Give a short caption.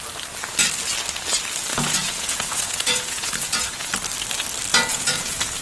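Hamburger patties sizzling steadily on a flat-top steel griddle, with a few sharp metal clicks from a spatula tapping and scraping the griddle.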